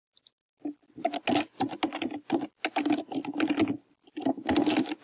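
Typing on a computer keyboard: a quick, uneven run of keystrokes starting about half a second in.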